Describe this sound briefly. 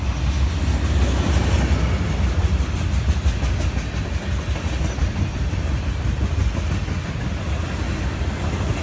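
Freight train of tank cars, boxcars and covered hoppers rolling past close by: steel wheels rumbling on the rails, with a steady run of clicks as the wheels cross rail joints.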